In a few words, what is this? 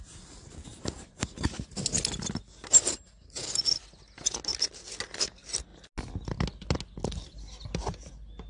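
handling noise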